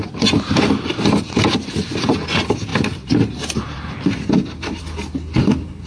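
Irregular clicks, knocks and rubbing from a gloved hand handling plastic parts behind the headlamp while refitting the parking-light bulb holder, with a sharper click near the end.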